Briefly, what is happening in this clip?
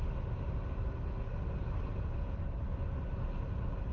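Steady engine and road drone heard from inside a Volvo semi-truck's cab at highway speed. A deep rumble dominates, with a faint steady whine above it.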